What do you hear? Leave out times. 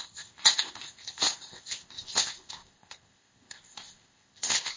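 Fidget toys and their plastic packaging being handled.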